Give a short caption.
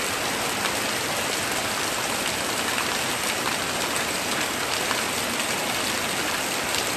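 Heavy rain falling steadily on leaves and ground, a dense even hiss with a few louder drop hits.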